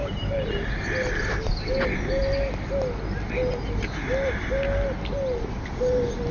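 A pigeon cooing: a long, faint run of short, soft notes, about two a second.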